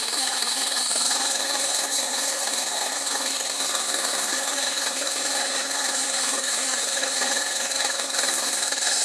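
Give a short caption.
Belt-driven piston air compressor running steadily, with the hiss of air from a paint spray gun coming and going as the trigger is worked.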